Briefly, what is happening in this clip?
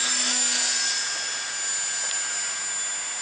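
An 800 mm radio-controlled Boeing P-26 Peashooter model flying overhead: its motor and propeller make a steady high-pitched whine.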